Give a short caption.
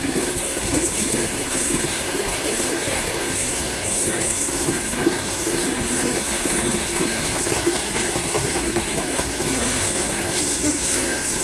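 Loaded freight train of open-top gondola wagons rolling past close by: a steady rumble and clatter of steel wheels on the rails that holds even throughout.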